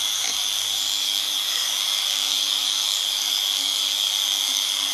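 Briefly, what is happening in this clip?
Small rotary tool spinning a tiny wire brush inside the steel bearing-cap bore of a U-joint yoke, cleaning out rust and dirt.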